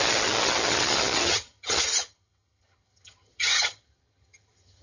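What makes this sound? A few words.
impact wrench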